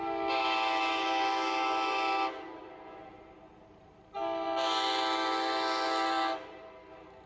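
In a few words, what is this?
train horn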